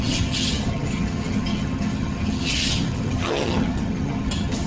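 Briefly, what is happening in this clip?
Boning knife cutting and scraping through a whole pig carcass: several short scraping strokes.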